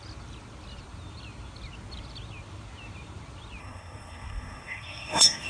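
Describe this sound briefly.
A golf driver striking a ball off the tee: a short swish of the downswing.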